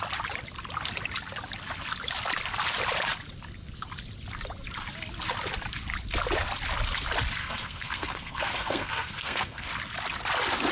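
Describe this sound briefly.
Shallow muddy water splashing and sloshing as hands grab and wrestle a fish in it, in irregular bursts with sharp splashes.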